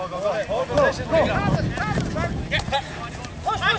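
Several men's voices shouting short calls across a football pitch during play, overlapping and heard from a distance, too indistinct to make out as words.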